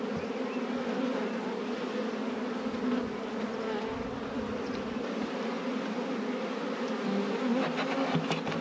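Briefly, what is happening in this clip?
Honeybees buzzing in a steady, wavering hum around an open nuc hive as its frames are lifted out. A few sharp knocks come from the wooden frames being handled against the box.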